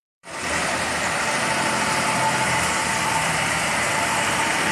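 Isuzu flatbed truck's engine idling steadily through an aftermarket jetbus-style exhaust, starting about half a second in.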